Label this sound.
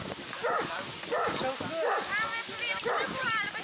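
dog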